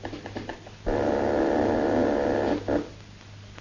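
Railway dispatcher's selector call panel: small clicks as a button is pressed, then a steady raspy electric buzzer sounds for nearly two seconds and stops, the call signal to a station on the line.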